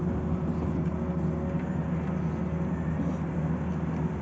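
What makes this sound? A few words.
excavator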